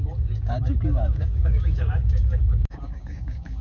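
Low, steady rumble of a passenger train running, heard from inside the sleeper coach, with voices talking over it. About two and a half seconds in it drops abruptly to a quieter rumble.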